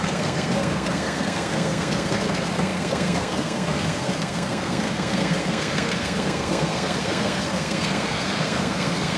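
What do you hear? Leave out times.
Oblique-disc soil separator for chicory roots running steadily on its hopper: a continuous machine drone with a dense patter of roots and soil passing through.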